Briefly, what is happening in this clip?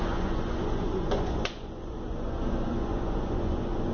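Steady hum of an electric machine, a motor or fan, running with several constant tones.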